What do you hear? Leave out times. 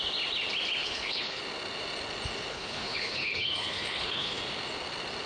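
Small songbirds singing.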